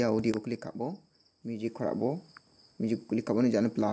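A man speaking in short phrases with pauses, over a steady high-pitched insect trill.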